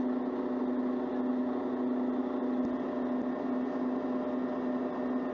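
Steady machine hum from the Mörser 16 120mm mortar vehicle, one strong low tone with fainter higher tones above it, unchanging throughout.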